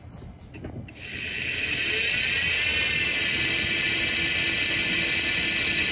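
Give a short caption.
Open Quantum ProDrive LPS 105S hard drive powering up: a couple of sharp clicks.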